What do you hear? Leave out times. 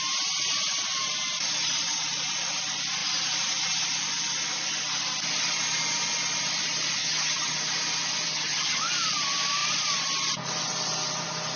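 Wood lathe turning a workpiece, with a steady hiss of a tool working the spinning wood and a low hum beneath.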